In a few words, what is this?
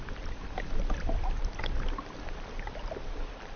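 lake waves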